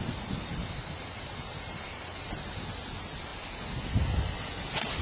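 A golf club striking a ball off the tee: one sharp crack about four and a half seconds in, over a faint steady hiss.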